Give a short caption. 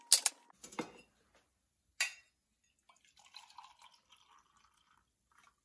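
Milk poured from a jug into a stainless steel milk pitcher.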